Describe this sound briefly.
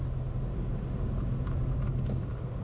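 Car driving at speed.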